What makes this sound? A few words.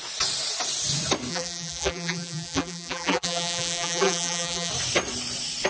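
cutting torch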